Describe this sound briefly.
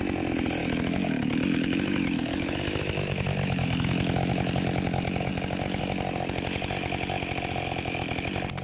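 Chainsaw running at high revs through wood.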